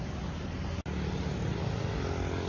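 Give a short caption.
Busy street traffic: box trucks and motor scooters passing close by, engines running and tyres on the road. The sound changes abruptly several times where short clips are joined.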